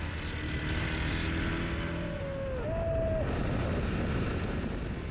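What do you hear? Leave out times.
Motorcycle on the move: wind rushing over the microphone with the engine running underneath, steady throughout.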